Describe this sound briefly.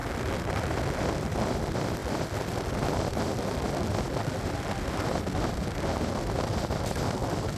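Wind rushing over the microphone from a fast-moving express train, mixed with the steady running noise of the coaches' wheels on the track.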